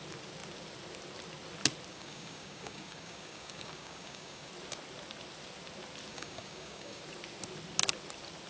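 Steady patter of wet snow and meltwater dripping through snow-laden trees, with scattered sharp taps of drops landing. The loudest tap is about one and a half seconds in, and a quick cluster of them comes near the end.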